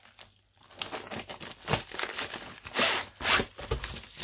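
Plastic packaging crinkling and rustling as a rolled diamond-painting canvas is slid out of its bag and handled, with louder crackles about two, three and three and a half seconds in.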